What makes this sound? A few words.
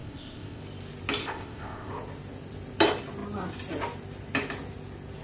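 cooking utensils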